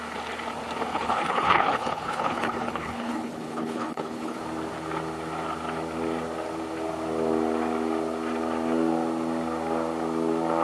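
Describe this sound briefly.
A steady engine-like drone holding one pitch.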